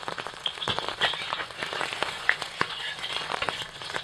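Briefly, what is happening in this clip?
Peeled king prawns sizzling in hot oil in a wok, a dense hiss with many sharp pops.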